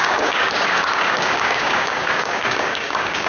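Audience applauding, many hand claps blending into a dense patter that thins slightly toward the end.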